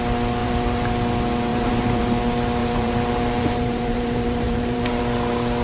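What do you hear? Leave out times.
Steady electrical hum made of several fixed tones, with a couple of faint ticks.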